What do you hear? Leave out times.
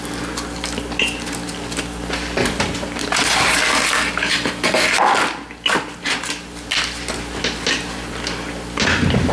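Close-miked chewing and mouth sounds of a person eating aloo paratha flatbread: wet smacks and clicks, over a steady low hum.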